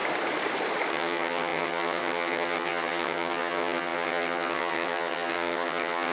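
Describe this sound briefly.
Shallow river riffle running over gravel and cobbles: a steady rush of water.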